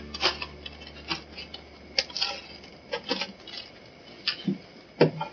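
Irregular light clicks and crinkles of a plastic zip-top bag being handled and pressed shut, with a few small knocks of objects set down on a table.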